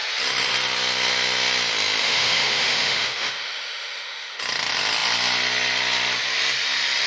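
Corded electric demolition hammer chiselling up a tiled floor: a steady motor drone over rapid hammering, the pitch dipping briefly under load. It stops about three and a half seconds in and starts again a second later.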